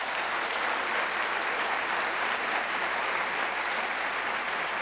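Large lecture-hall audience applauding steadily at the end of a talk.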